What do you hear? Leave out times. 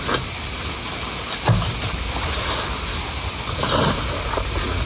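Wind rumbling on the microphone.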